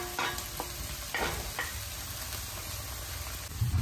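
Chopped onions, green chillies and ginger-garlic paste sizzling in hot oil in a pan. In the first two seconds a serving spoon knocks the paste off against the pan several times with sharp clicks. Near the end a wooden spoon starts stirring with a few low knocks.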